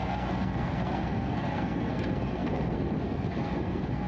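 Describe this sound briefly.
Kobelco crawler excavator's diesel engine running steadily under working load.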